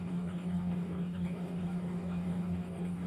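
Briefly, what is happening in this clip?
Large band sawmill ripping a trembesi (rain tree) log.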